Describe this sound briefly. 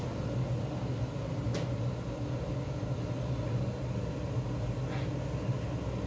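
A steady low mechanical rumble with a faint steady tone in it, unchanging throughout, and a couple of faint clicks.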